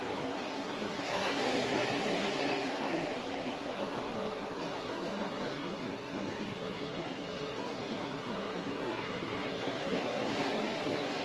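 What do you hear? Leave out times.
Sea surf breaking and washing up a sand and shingle beach.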